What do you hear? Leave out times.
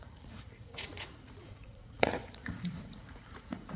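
Baby macaque chewing a small snack: soft scattered crunches and mouth clicks.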